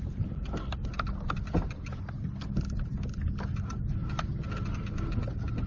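Electric deep-drop fishing reel running, a steady mechanical hum with many small clicks and ticks.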